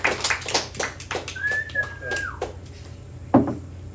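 Scattered audience claps dying away over the first second and a half, then a short high whistle lasting about a second that rises slightly, holds and drops, and a single sharp click near the end, all over a steady low hum.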